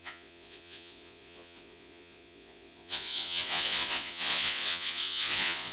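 Paper instruction manual being handled, its thin pages flipped with a run of crisp rustling that starts about halfway through. Before that, only a faint tap.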